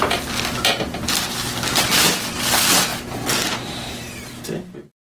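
Small electric finger motors of an Össur i-Limb prosthetic hand whirring faintly as the fingers open and close. Over the whirring come repeated sharp rustles and knocks as the hand grips and lifts a fabric cap off a pile of cloth.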